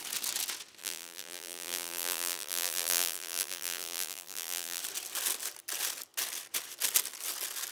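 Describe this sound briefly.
Greaseproof paper crinkling and rustling in irregular crackles as it is handled over a cast iron Dutch oven and pressed down inside it as a liner.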